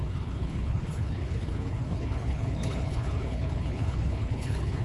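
Steady low rumble of street traffic, with a few light clinks.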